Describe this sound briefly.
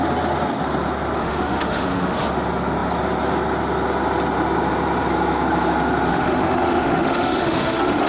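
Crawler bulldozer's diesel engine running under load, its pitch drifting up and down as it works, with the metal tracks clanking.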